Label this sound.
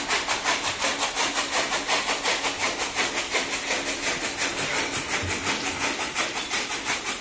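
machine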